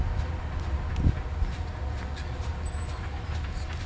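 Low, steady rumble of a loaded freight train rolling away down the line after its last car has passed.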